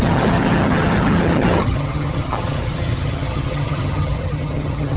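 Steady low outdoor rumble with a louder hiss over it that cuts off abruptly about two seconds in, leaving a quieter rumble.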